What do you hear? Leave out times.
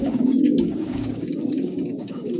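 Domestic homing pigeons cooing continuously, several birds at once in low, wavering coos, with a few brief louder rustles now and then.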